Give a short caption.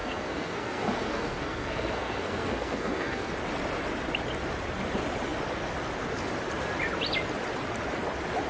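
Steady running-water noise of a stream with a few short bird chirps and quick upward whistles.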